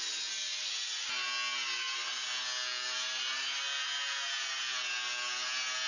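Electric angle grinder cutting through a car's steel wheel-arch panel: a steady whine over a loud hiss. The pitch wavers a little as the disc is pushed into the metal, with a brief break about a second in.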